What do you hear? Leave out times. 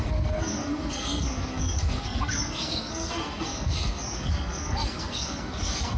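Young Alexandrine parakeets chirping and calling.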